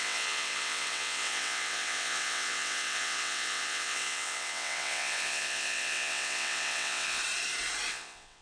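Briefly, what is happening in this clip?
Corded handheld hot-air dryer blowing on a pair of work gloves to dry them: a steady rushing airflow with a faint thin whine, shifting a little as it is moved over the gloves.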